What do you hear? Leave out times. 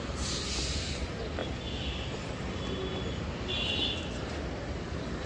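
Road traffic passing beneath a footbridge: a steady rumble of motorcycles and cars.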